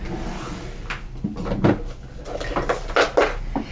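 A few quiet knocks and clicks of things being moved about by hand while a boxed bottle of ink is fetched, the loudest couple near the end.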